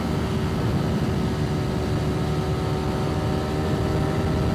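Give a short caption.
Ducati Streetfighter V4S's V4 engine through a Termignoni slip-on exhaust, under way on the road.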